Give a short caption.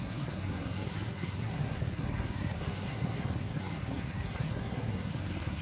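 Wooden boat's engine running steadily under way, a loud, even, low-pitched drone that does not change speed.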